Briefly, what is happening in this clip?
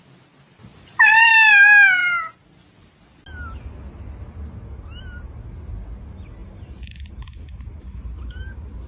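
An adult cat gives one loud, drawn-out meow that falls slightly in pitch.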